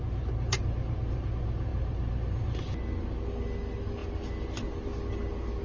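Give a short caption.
Gleaner combine's diesel engine heard from inside the cab.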